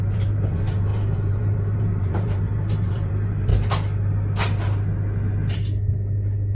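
Kitchen background: a steady low hum with about half a dozen scattered clicks and light knocks.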